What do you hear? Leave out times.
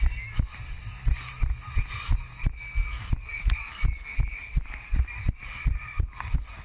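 Running footfalls carried through a head-mounted action camera.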